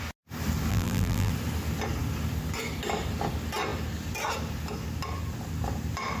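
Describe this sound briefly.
Spinach sizzling in a stainless steel frying pan while a metal slotted spatula stirs it, with frequent short clicks and scrapes of the spatula on the pan.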